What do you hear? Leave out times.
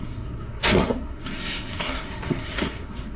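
Cardboard shoebox being handled while shoes are packed into it and its lid is put on.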